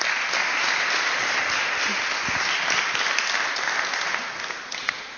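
Audience applauding, faint, dying away over the last couple of seconds.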